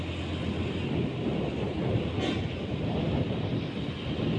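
Vehicle running in traffic: engine drone and road rumble, with a brief click about halfway through.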